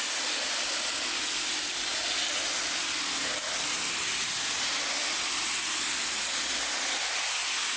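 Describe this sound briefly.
Traffic on a wet road.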